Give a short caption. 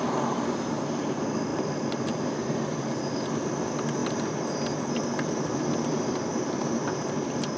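Steady night chorus of crickets and other insects, a continuous high trill with short repeated chirps, over the low road and engine noise of a slowly moving car.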